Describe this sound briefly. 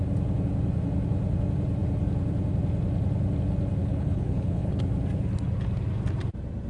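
Motorhome engine running steadily, heard from inside the cab as a low hum.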